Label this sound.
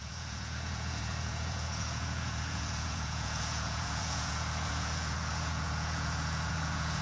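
tractor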